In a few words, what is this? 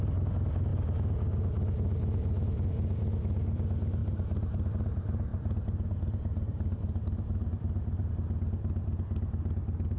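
motorcycle engine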